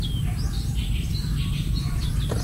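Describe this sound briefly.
Small birds chirping in many quick short calls over a steady low rumble.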